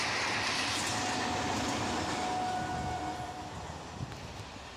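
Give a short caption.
Electric MEMU train sounding its horn briefly.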